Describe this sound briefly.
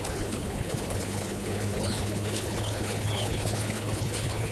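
Shallow river running over rocks: a steady rush of flowing water.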